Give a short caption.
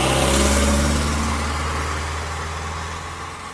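A motor vehicle driving past.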